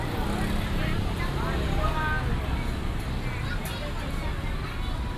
Huamei Market, Xitun Dist., Taichung City - walking in the Evening market
walking in the Evening market, Traffic sound